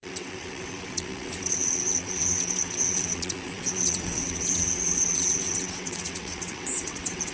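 Hummingbirds buzzing around feeders: a high, steady trilling buzz in two stretches of about two seconds each, over a low steady hum, with a few sharp clicks near the end.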